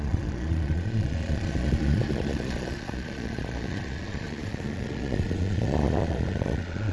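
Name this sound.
engine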